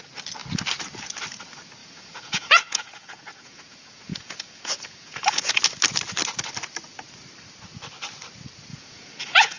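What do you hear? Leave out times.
Havanese dog scrabbling and rustling in dry leaves at a log, hunting a chipmunk hidden there.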